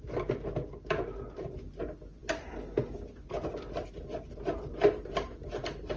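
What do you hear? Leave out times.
Hand screwdriver driving the bottom machine screw of a VESA mount plate into the back of a monitor: a run of small irregular clicks and scrapes as the screw is turned, left loose for now.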